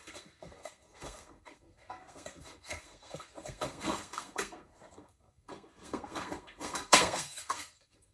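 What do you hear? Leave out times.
Packaging and parts being handled: irregular rustling and crinkling in bursts.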